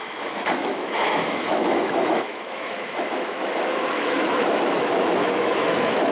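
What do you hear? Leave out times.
N700-series Tokaido Shinkansen train running into the station along the platform.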